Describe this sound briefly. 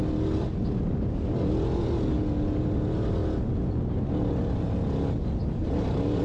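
Off-road race car's engine driven hard on a dirt track, its pitch climbing and dropping again and again with throttle and gear changes and short lifts off the throttle. A heavy low rumble of wind and rough ground runs underneath.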